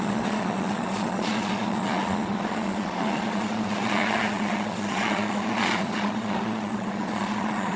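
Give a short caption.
Fire engine running at a steady pitch, under the hiss of a hose stream spraying water onto a burning car, with a few short louder flares of hissing spray and steam.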